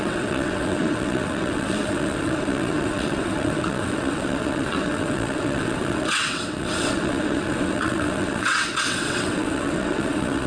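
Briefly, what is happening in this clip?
A few sharp metallic clinks and rattles of hand tools on an engine's parts, as brackets are taken off a Honda Civic engine on a stand.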